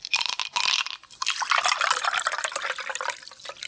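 Liquid being poured, a splashing, crackling pour that starts a moment in and runs for about three seconds before tailing off.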